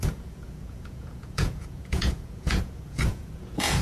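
Wooden chopstick tapping and prodding at the wiring and spade terminals inside a tube amp's chassis, about six sharp clicks roughly half a second to a second apart, the last one the loudest. It is a hunt for an intermittent connection that keeps the amp from coming on.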